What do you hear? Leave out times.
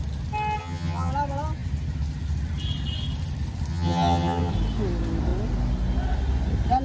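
Steady low rumble of two-wheeler and road traffic on a waterlogged street.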